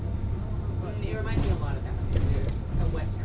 neoscenes: bus ride into Manhattan
NJ, USA, 9 December 2007